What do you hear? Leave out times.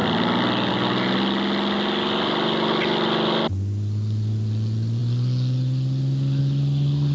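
Supermarine Spitfire's V12 piston engine at takeoff power.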